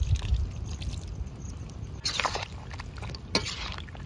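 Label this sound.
pouring liquid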